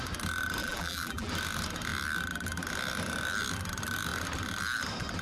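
Fixed-spool fishing reel on a carp rod clicking in short bursts, about one a second, while a hooked carp is played close to the boat.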